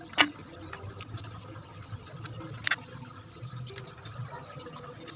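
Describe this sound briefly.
Homemade mini electric belt sander: a few faint handling clicks.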